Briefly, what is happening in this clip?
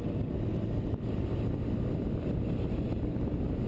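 Motorcycle engine pulling away and accelerating.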